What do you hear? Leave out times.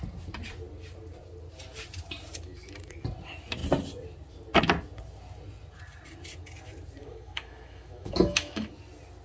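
A paring knife cutting through pieces of hard pumpkin.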